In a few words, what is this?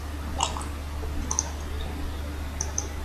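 mouse click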